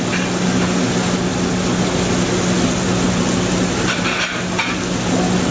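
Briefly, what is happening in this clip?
Food sizzling on a flat-top griddle and in sauté pans over gas burners, over a steady low hum.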